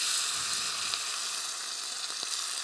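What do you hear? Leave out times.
Vegetable broth poured into a hot cast-iron Dutch oven, just used for searing pork chops, sizzling and hissing into steam as it hits the pan.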